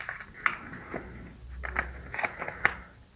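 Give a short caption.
Sheet of origami paper rustling and crinkling faintly as hands open and refold it into an inside reverse fold, with sharp crackles of the paper creasing.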